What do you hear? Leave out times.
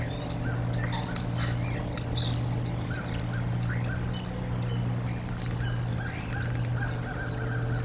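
Wild birds chirping and calling here and there over a steady low hum.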